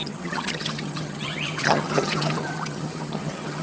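Water splashing and sloshing at the side of a boat as a large fish is released by hand, in several short, fairly faint splashes.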